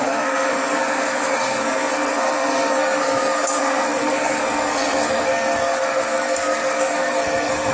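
Single-screw oil press running steadily while pressing soybeans: a continuous mechanical hum from its motor and belt-driven screw, with a few light ticks.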